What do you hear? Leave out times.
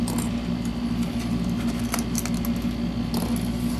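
Steady low hum with light, scattered clicks and taps from handling a plastic instrument cluster and a small needle-removal tool on a bench.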